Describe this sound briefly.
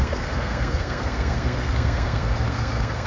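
Small cascade of water spilling over a stone ledge into a shallow stream, a steady splashing rush with a low rumble underneath.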